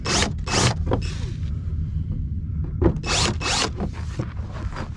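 Cordless drill enlarging pilot holes in a plastic front bumper cover with short trigger pulls: two brief bursts of the bit cutting in within the first second, and two more about three seconds in.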